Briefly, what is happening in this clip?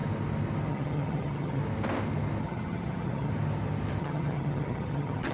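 Stainless saucepans and metal utensils clinking and knocking on a gas range, in scattered single strikes and short clusters.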